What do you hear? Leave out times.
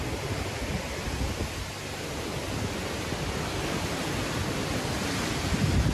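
Steady rush of wind.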